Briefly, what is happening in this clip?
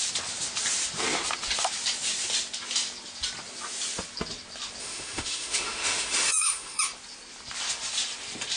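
Puppy moving about on soft bedding.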